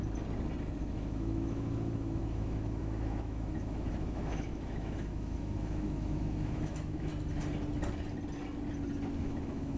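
A London double-decker bus's diesel engine heard from inside the passenger cabin while the bus is under way: a steady low drone with a faint hum. A few short clicks and rattles come through about halfway and again in the second half.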